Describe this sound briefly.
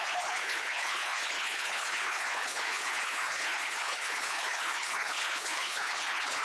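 A large crowd of people clapping together: steady, sustained applause.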